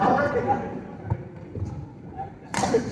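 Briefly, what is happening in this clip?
Badminton rally in a reverberant sports hall.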